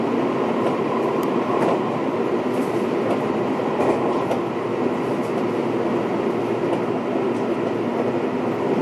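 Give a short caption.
Seibu 20000 series electric train's motor car running at speed, heard from inside the car: a steady rumble of wheels on rail with a few faint clicks from the track.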